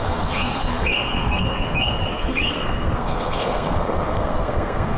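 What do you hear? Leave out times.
Birds calling and chirping outdoors, many short repeated chirps overlapping.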